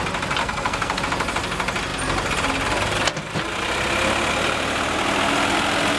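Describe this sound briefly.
Diesel engines of a Sonalika DI 47 RX tractor and a JCB backhoe loader running under load as the tractor, stuck in mud with a loaded trolley, is pushed out; the engine notes drift up and down in pitch.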